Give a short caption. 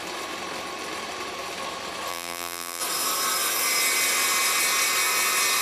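Table saw running with its blade spinning free.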